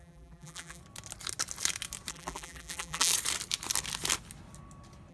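Foil trading-card booster-pack wrapper crinkling and tearing as the pack is opened. It starts about half a second in and grows loudest near the end before stopping.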